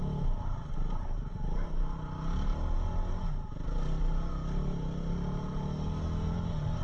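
Yamaha WR250R's single-cylinder engine running under way, with a steady hiss beneath it. The engine pitch dips briefly about halfway through as the throttle comes off, then climbs again.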